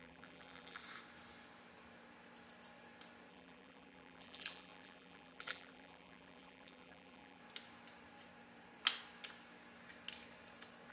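Small metal screws clicking and clinking against the plastic compartments of a parts organizer box as they are picked through by hand. The clicks are faint and irregular, with small clusters about four and five seconds in and the sharpest click about nine seconds in.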